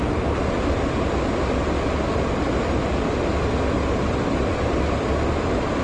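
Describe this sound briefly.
Steady cockpit noise of a HondaJet business jet in flight: rushing airflow over the cockpit and the hum of its turbofan engines, with a deep rumble underneath and no change in level.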